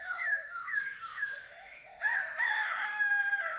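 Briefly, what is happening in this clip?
Several captive aviary birds calling over one another in repeated short falling notes.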